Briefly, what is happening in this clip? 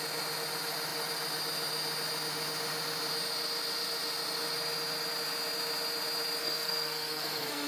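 Milwaukee M18 Fuel 2904 brushless drill in first gear, running under a dynamometer's brake load. Its whine holds a steady pitch.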